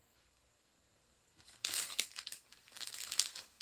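Crinkling and rustling of something being handled close to the microphone, in two stretches about a second apart after a short quiet start.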